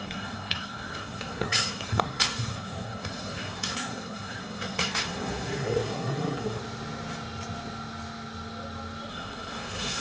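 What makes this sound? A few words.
glass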